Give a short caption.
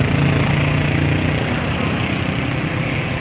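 A vehicle engine running with a low hum that slowly fades.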